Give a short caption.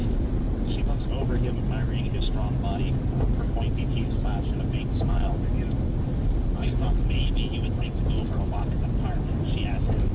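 Steady, loud low rumble of a car's road and engine noise heard inside the cabin at highway speed.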